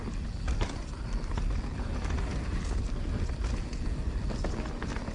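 Mountain bike rolling fast down a dirt singletrack: steady tyre noise and low wind rumble on the camera mic, with scattered light clicks and knocks from the bike over the ground. The bike itself runs very quietly.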